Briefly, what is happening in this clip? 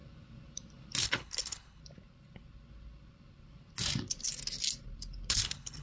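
Bimetallic 2-euro coins clinking against each other as they are handled one by one.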